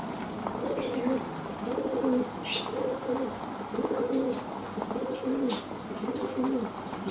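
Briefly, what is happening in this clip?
City pigeon cooing.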